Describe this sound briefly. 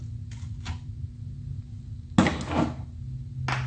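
Plastic parts of a car instrument cluster being handled and taken apart on a workbench.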